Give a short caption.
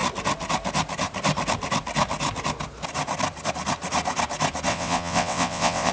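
Beetroot grated on a flat metal hand grater into a glass bowl: rapid, steady rasping strokes.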